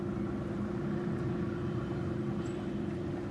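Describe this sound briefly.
Steady low engine drone under a rushing noise.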